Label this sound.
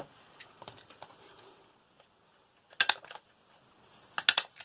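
stapler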